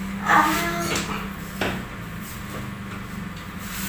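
A short creaking scrape about half a second in, then a single sharp knock a little before two seconds, as something at the ceiling is worked loose by hand.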